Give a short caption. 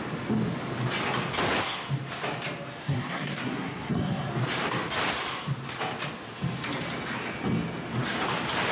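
Four-cavity fully automatic PET stretch blow moulding machine running: pneumatic cylinders clack and knock at irregular intervals, with compressed air hissing.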